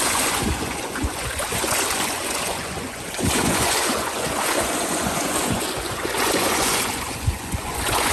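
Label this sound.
waves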